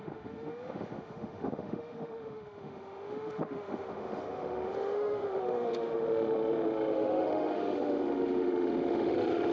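Snowmobile engine running under throttle, growing steadily louder as the sled comes closer, its pitch sliding down over the last few seconds.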